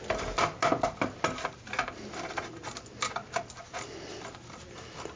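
Small plastic clicks and taps as hands handle and pose an action figure mounted on a clear plastic display stand, with a short rustle near the end.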